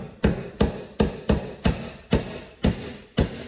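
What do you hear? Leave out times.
Hammer tapping a pinion gear onto the shaft of an RS550 replacement motor, metal on metal.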